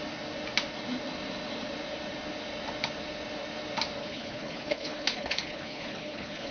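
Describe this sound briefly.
Steady fan hum from a Roland LEC-330 UV printer/cutter, with about six short clicks as the arrow keys on its control panel are pressed to set the media width.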